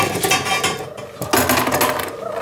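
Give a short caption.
Steel handcuffs and their chain clinking and clicking as hands work the cuff on a wrist.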